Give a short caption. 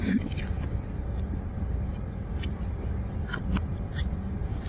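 Eating sounds: chewing and scattered light clicks of a metal fork and knife against a plate, over a steady low hum.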